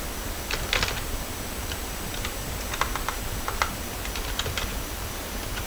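Computer keyboard being typed on: a string of short, irregularly spaced keystrokes entering a short word.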